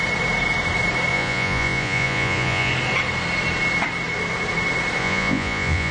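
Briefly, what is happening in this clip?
Injection molding machine running.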